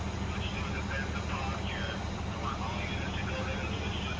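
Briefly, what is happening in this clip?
A fire engine's diesel engine running steadily, a low, even drone, with voices over it.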